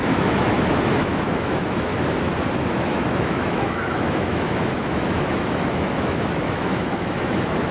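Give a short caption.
Cascata delle Marmore waterfall.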